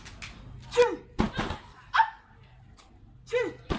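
Hand claps and slaps struck in a rhythm during an Indonesian group dance. Three short, high calls fall between them, about a second apart.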